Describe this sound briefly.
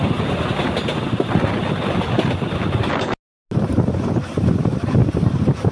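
Passenger train running along the track, heard from an open coach window: a loud, steady rumble and rattle of the wheels and coaches, with wind on the microphone.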